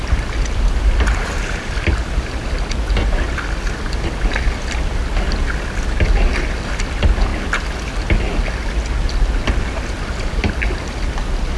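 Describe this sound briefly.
Kayak paddling: irregular splashes and drips of water from the paddle blades, over a steady low rumble.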